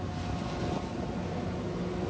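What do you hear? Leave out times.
TasRail TR class diesel-electric locomotives approaching.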